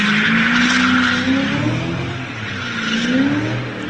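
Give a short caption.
Car engine revving hard, its pitch swinging up and down as the throttle is worked, with tyres squealing in a drift.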